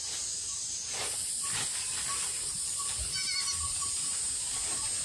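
A goat bleating once, short and faint, about three seconds in, over a steady high hiss.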